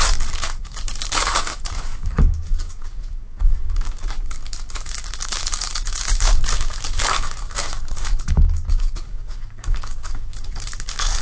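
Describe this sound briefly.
Foil hockey card pack wrappers being torn open and crinkled by hand, one pack after another, in irregular rustling rips. A few dull knocks land here and there among the tearing.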